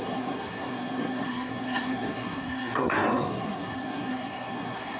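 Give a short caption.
Steady hum of a ship's deck machinery.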